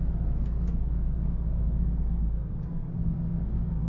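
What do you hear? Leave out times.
Steady drone of a MAN TGX truck's diesel engine under way, with road noise, heard inside the cab. A few faint ticks sound over it.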